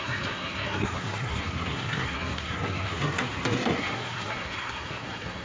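Seawater from a sea surge rushing through a flooded street in a steady wash. Two short sharp knocks come about half a second in and about three and a half seconds in.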